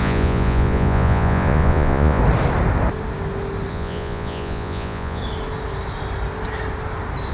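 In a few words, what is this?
woodland ambience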